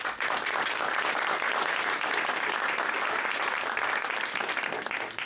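Audience applauding, a burst of clapping that starts right away and falls off fairly quickly near the end.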